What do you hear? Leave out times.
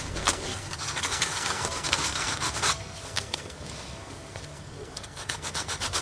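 Hand tool working small wooden patches and cleats inside an old violin's top.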